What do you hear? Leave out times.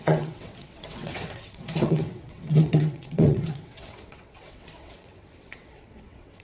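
Nylon trimmer line rustling and scraping as lengths of it are pulled through a Stihl trimmer-head spool and dragged across a wooden workbench.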